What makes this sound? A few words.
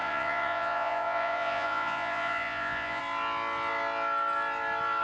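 train horn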